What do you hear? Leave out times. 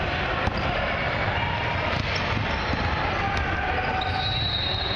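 A basketball bouncing on a hardwood gym floor during play, a few sharp thuds over a steady din of players' feet and voices echoing in the hall.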